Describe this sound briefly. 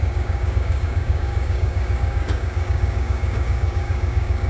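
Steady mechanical hum of a stopped Amtrak passenger train alongside, a deep low drone with several steady tones above it.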